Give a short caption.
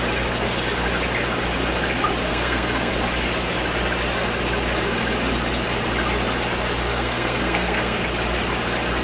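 Aquarium with its air bubbles running: a steady rushing wash of water and bubbling, with a low steady hum underneath.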